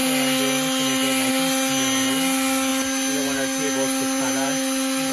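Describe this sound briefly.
Electric palm sander running with a steady hum while it sands a plywood tabletop smooth, with a voice talking over it.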